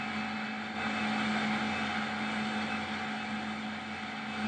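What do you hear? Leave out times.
Motor-driven leather edge burnisher running with a steady hum while Tokonole-treated wallet edges are worked against its spinning slotted spindle.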